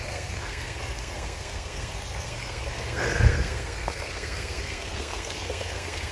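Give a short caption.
A shallow creek running with a steady trickle.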